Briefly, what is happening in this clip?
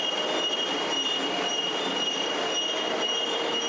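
Industrial metal-ware degreasing and washing line running: a steady, loud mechanical noise from its burner and blower motors, with a constant high-pitched whine.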